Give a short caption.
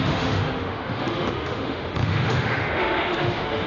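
Several basketballs bouncing on a hardwood gym floor during shooting warm-ups, with players' voices mixed in and echoing around the gym.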